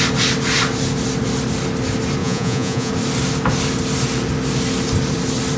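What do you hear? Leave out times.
A cloth scrubbing back and forth over kitchen cabinet doors in quick, rhythmic strokes.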